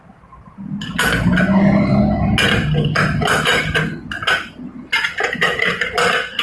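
Metal clinking and scraping as a flat clutch-nut spanner is handled and fitted over the hex nut of a scooter's CVT clutch assembly. It begins about half a second in with a quick run of sharp clicks.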